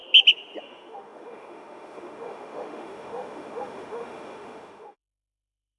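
A few short, loud, high-pitched peeps in quick succession at the start, trailing off into a fading held tone, over a faint murmur of distant voices outdoors that cuts off about four and a half seconds in.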